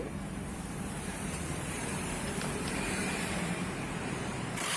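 Carburettor Honda Scoopy's single-cylinder engine and CVT running on the stand just after the CVT was reassembled around a fix for the worn roller-housing bushing, now running smoothly without the earlier rough noise. Near the end the sound suddenly gets much louder and hissier.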